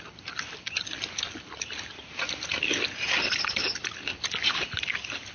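Curved machete chopping and scraping into the fibrous stump of a wild date palm to free its edible core, with crunching close by as the raw core is chewed. A harder run of chops comes about three and a half seconds in.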